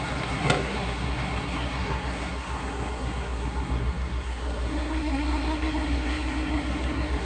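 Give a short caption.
JCB 86C-1 midi excavator's diesel engine running under load, with the hydraulics whining on and off as the boom and arm are worked and the upper structure slews.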